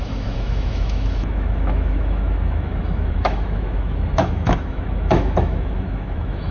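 A few short, sharp knocks and clicks of hard plastic as hands fit and press down the Jeep's plastic engine cover, over a steady low rumble.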